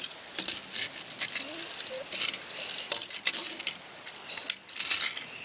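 Toy train being pushed along its track: irregular small clicks and rattles of the wheels and plastic body.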